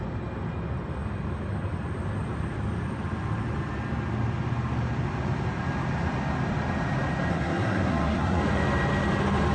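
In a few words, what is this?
passenger train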